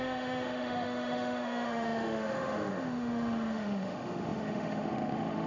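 Radio-controlled float plane's single engine and propeller running at steady speed, then winding down in pitch over about two seconds as the throttle is pulled back on the water, settling at a lower speed about three and a half seconds in.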